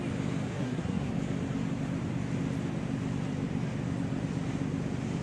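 Steady low drone of a river motor ship's diesel engine, with a rush of water and wind.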